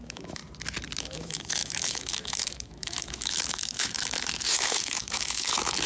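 Foil wrapper of an SPX hockey card pack being torn open and crinkled in the hands as the cards are pulled out: a run of crackling, crinkling tears, loudest through the second half.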